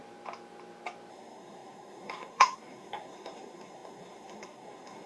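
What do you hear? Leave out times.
Scattered light clicks and taps of a screwdriver and fingers tightening a nut and bolt on a 3D printer's Y-axis belt clip.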